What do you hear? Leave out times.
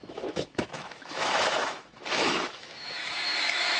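A few knocks and two rasping scrapes.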